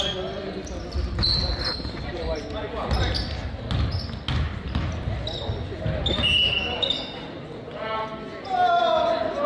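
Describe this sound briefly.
Voices talking indistinctly in a large room, with scattered knocks and thumps.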